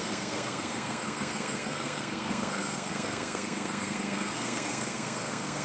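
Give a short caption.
Wood-Mizer LX55 portable sawmill's engine running steadily, with its pitch shifting a few times.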